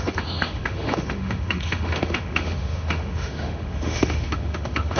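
Footsteps crunching on loose dirt and gravel, a run of irregular short crunches and clicks over a low rumble.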